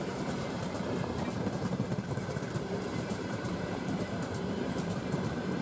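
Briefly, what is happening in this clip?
Long freight train of open gondola wagons rolling past close by: steady rumble of wheels on rail with continuous clickety-clack over the rail joints.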